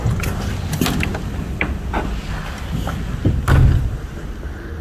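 A classroom door being pushed open, with a few light clicks, then banging shut with one loud, heavy thump a little over halfway through.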